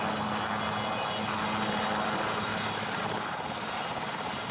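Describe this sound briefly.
Sikorsky S-61 heavy firefighting helicopter hovering low and descending to land, its rotors and turbine engines running with a loud, steady rush and hum.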